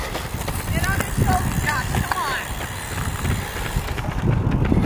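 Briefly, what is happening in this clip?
Running shoes striking asphalt in a quick, steady rhythm of footfalls over a low rumble of wind and road noise.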